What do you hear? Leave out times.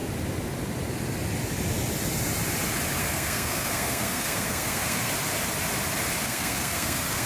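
River waterfall and rapids: a loud, steady rush of churning white water.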